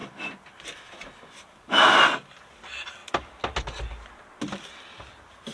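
Hands handling an empty plastic fuel tank: clicks, knocks and low hollow thumps as it is shifted, lifted and tipped to shake out the plastic shavings from a freshly drilled hole, with a short louder rush of noise about one and a half seconds in.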